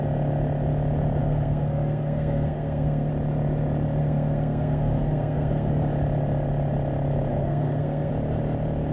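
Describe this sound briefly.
Yamaha Grizzly 600 ATV's single-cylinder four-stroke engine running steadily at trail-cruising speed, heard from the rider's seat, with a rough low rumble beneath it.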